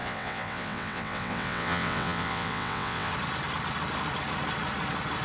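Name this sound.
small engine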